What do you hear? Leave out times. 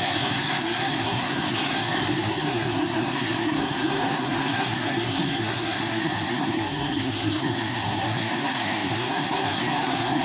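Helicopter running on the ground, its turbine engine and rotors making a loud, steady rush with a steady whine over it.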